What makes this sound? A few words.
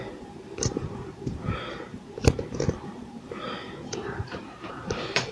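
breathing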